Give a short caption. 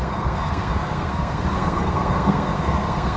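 Class 321 electric multiple unit running at speed, heard inside the passenger saloon: a steady rumble of wheels on the rails with a band of higher running noise above it.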